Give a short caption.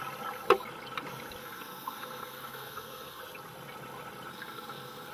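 Underwater sound beside working scuba divers: a faint steady hum with thin steady tones, a few bubbly surges of regulator exhaust, and about six sharp clicks spread through.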